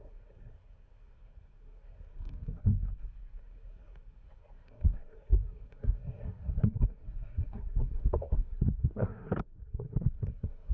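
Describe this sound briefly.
Muffled underwater sound from an action camera in its waterproof housing at the sea surface: a low water rumble.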